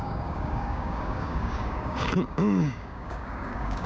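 Steady rumble of road traffic crossing the bridge. About two seconds in, a person makes one short vocal sound that falls in pitch.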